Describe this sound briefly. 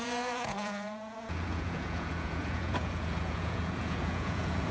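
A Toyota Yaris WRC rally car's turbocharged engine holding a high, wavering note as it comes up the road.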